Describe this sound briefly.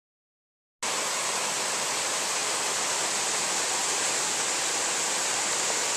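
Steady rush of a stream cascading over rocks below a waterfall.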